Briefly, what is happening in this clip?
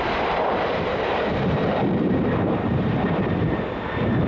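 Jet airliner passing.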